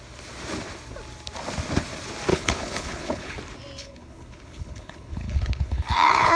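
Rustling and scraping with scattered clicks and a few soft thumps, with a pitched, animal-like cry trailing off at the start and a louder one of about half a second near the end.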